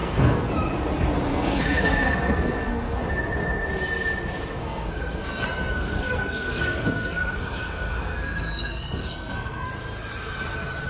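New York City subway train rolling into the station and slowing, its steel wheels squealing on the rails in several steady high tones over a running rumble, with a single knock about half a second in.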